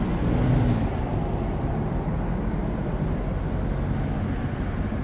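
Steady street-traffic rumble from passing vehicles, with one engine's hum standing out in the first second.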